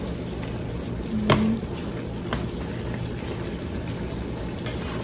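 Vegetables (squash, eggplant, okra and beans) simmering in a little liquid in a pan, a steady bubbling hiss. A sharp tap of the spatula against the pan about one and a half seconds in, and a fainter one a second later.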